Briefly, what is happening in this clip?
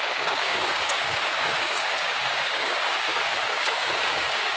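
Steady hiss of falling or running water, with a few faint clicks over it.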